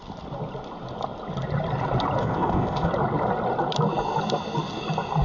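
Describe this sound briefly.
A scuba diver breathing underwater through a regulator.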